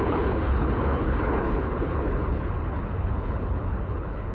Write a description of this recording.
flugzeugüberflug im wald hinter flugfeld, nachmittags, soundmap nrw: social ambiences/ listen to the people - in & outdoor nearfield recordings